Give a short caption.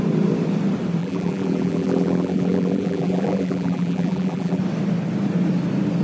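Road traffic: motorcycle and car engines passing, their pitch rising and falling as they speed up and slow down.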